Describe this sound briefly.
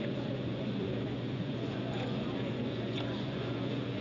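Restaurant dining-room background: a steady murmur of other diners' voices over a constant low hum, with a few faint clicks.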